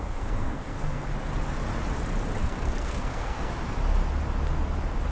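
A car passing on a street; its noise swells and fades about halfway through, over a low rumble.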